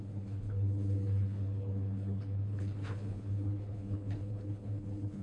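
Steady low mechanical hum heard from inside a gondola lift cabin riding the cable, with a few faint brief hisses.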